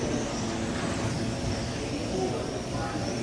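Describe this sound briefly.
1/12-scale electric RC pan cars with 13.5-turn brushless motors racing on a carpet track, their motors giving a steady high whine that wavers as they accelerate and brake, over a background of voices.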